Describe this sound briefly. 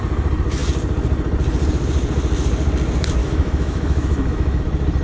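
Motorcycle engine idling steadily, a fast even low beat.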